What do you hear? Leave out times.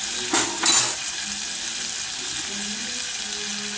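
Spices, green chillies and curry leaves frying in hot oil in a steel pot for a tadka, sizzling, with fresh coriander just added.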